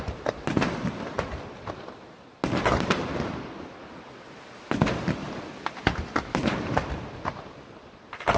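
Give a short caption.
Aerial firework shells bursting in quick succession: many sharp bangs, each fading in a long echo, with short lulls between volleys.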